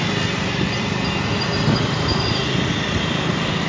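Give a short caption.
Two-wheeler ride through dense city traffic: a steady rumble of the bike's engine and wind noise on the microphone, with the surrounding cars and scooters.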